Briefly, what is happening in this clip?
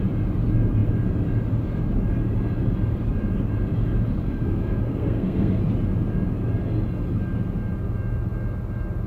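Low rumble of a double-stack container freight train's last cars passing and fading away, heard from inside a stopped car.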